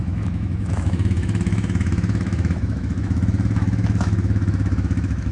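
An engine idling with an even, low pulse, a little louder in the second half, with a couple of faint clicks over it.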